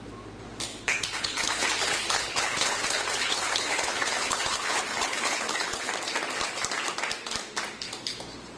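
Audience applauding: clapping breaks out about half a second in, holds steady, and fades out near the end, over a steady low hum.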